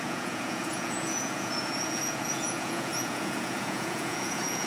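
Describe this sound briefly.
A heavy dump truck's diesel engine working as the truck drives over rough dirt. It cuts off abruptly to a steady drone of several crawler bulldozer engines running together.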